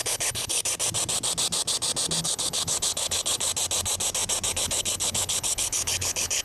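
Spirit box sweeping through radio stations: a steady hiss of white noise chopped about ten times a second by the rapid scan.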